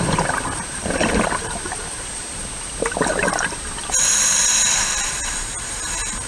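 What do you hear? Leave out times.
Scuba diver breathing through a regulator, heard underwater: bubbling exhalations.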